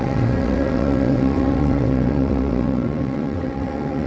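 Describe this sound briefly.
Steady drone of a ship's deck crane machinery working a grab bucket: a hum with several steady tones over a low rumble.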